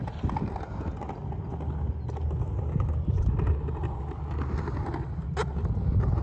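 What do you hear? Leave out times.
Skateboard wheels rolling and carving on a concrete bowl: a low rumble with scattered clicks and knocks from the board.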